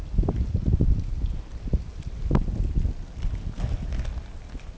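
Inline skate wheels rumbling over tarmac, with scattered clacks from the skates and one sharp clack about two and a half seconds in.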